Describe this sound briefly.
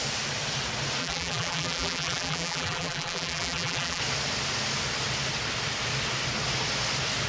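Meat browning in deep hot oil in a cast-iron kazan for Uzbek pilaf: a loud, steady sizzle and hiss over a steady low hum.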